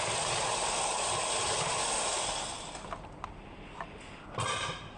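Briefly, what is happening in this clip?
Electric hand mixer running steadily, its beaters whisking eggs in a plastic bowl to beat them up to double their volume.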